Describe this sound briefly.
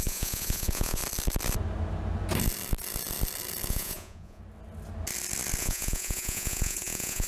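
MIG welder arc crackling as beads are run on the corner joints of a steel axle truss.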